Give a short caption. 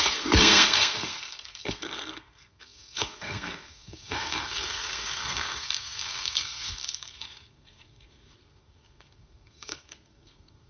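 Latex balloons being handled and cut open with scissors over a glass bowl of slime.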